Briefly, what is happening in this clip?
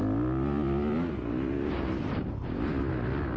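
Dirt bike engine under hard racing throttle, its pitch repeatedly climbing as it revs and falling back as the rider shifts or rolls off for turns.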